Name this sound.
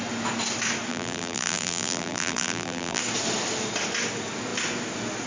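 knocking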